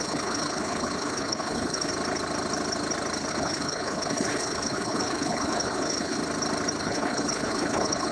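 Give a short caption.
Pickup truck's engine idling steadily.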